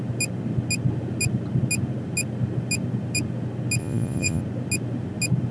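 Handheld electromagnetic field meter beeping faintly: short, evenly spaced high beeps, about two a second, its audible signal for the field reading it is taking.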